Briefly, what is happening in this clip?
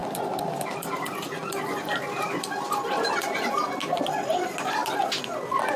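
King Gold brand slate pencil being bitten and chewed: a run of sharp, irregular crisp cracks and crunches.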